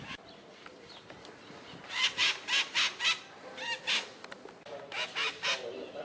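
White-eyed parakeets giving harsh screeching calls in quick runs: about five screeches a couple of seconds in, two more around the middle, and a short run of three or four near the end.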